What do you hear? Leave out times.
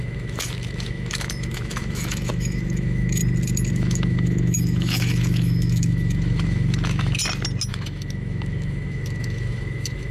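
Metal parts of a trailer jack clink and a plastic hardware bag crinkles as the jack is put together by hand, in scattered clicks.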